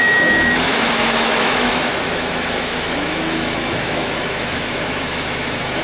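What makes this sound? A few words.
car engine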